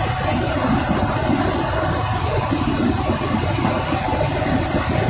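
Waterfall in spate, heavy muddy water crashing onto rocks: a loud, steady, deep rush of falling water.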